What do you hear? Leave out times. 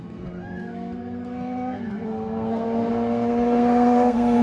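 Kawasaki inline-four superbike approaching under steady high revs.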